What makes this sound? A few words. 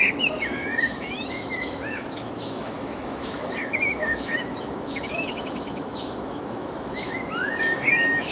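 songbird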